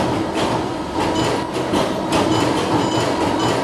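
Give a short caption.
Workshop machinery running: a steady mechanical clatter of rapid clicks over a constant hum, with no pauses.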